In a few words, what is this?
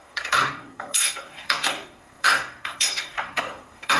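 wrench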